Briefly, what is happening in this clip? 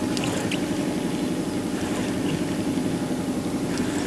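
Outboard motor running steadily at low trolling speed, a constant hum, with a few faint ticks over it.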